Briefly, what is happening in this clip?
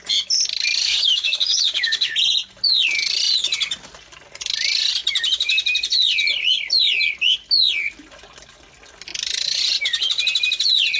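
Asian pied starling (jalak suren) calling loudly in a cage.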